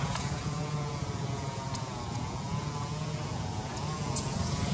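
Steady drone of a running engine with a constant low hum, over which a fainter whine wavers up and down in pitch, and a few faint high clicks.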